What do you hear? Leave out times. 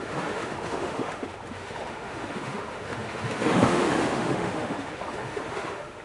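Calm ocean surf.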